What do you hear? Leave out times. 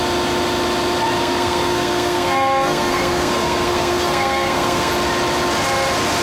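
Commercial sawmill machinery running steadily.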